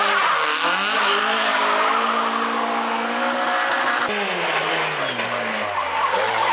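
Seven-style open sports car pulling away from a hill-climb start: the engine revs up hard and holds a high note, with tyre squeal as it launches. About two-thirds through, the engine note breaks off sharply, then falls and wavers.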